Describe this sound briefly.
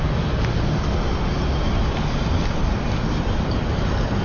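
Road traffic: motor vehicles running along the road in a continuous wash of noise.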